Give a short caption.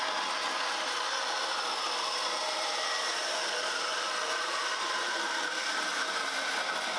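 Portable metal-cutting bandsaw running and cutting through stainless steel pipe; the blade is too coarse for the job and chips the cut edges.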